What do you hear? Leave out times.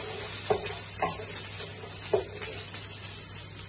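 Chopped onions sizzling in hot oil in a large frying pan over medium-high heat, softening.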